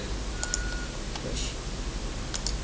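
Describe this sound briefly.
Computer mouse clicking: a handful of sharp clicks, several in quick pairs like double-clicks, over a low steady room hum.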